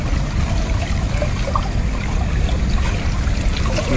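Water trickling and sloshing as a fine-mesh net is gathered up by hand in shallow muddy water.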